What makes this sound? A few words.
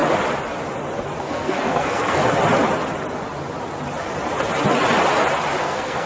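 ocean waves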